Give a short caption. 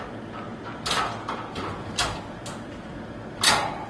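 A cat pawing the cage key on its metal chain, knocking it against the wire bars of the cage: irregular clinks and rattles in short clusters.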